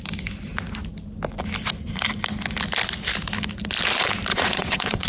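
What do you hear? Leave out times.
Foil wrapper of a Topps Chrome trading card pack being torn open and crinkled. A few light crackles come first.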